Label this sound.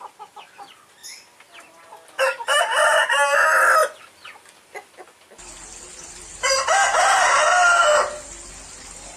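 rooster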